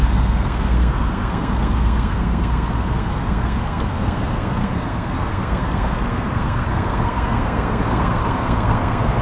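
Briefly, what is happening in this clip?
Steady outdoor city background noise.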